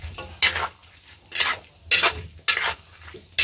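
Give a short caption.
Metal spatula scraping and clanking against a wok as chicken feet are stirred in a simmering sauce, about ten strokes at uneven intervals.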